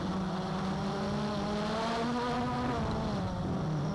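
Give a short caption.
Blade 350 QX quadcopter's four electric motors and propellers, heard from the camera on board in flight: a loud, steady buzzing hum whose pitch rises and falls several times as the throttle changes.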